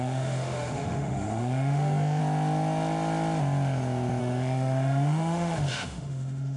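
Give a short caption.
Turbocharged Buick Grand National V6 idling steadily.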